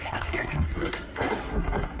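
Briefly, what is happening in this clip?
Wind and sea noise aboard a small fishing boat: a low rumble with scattered knocks and clicks.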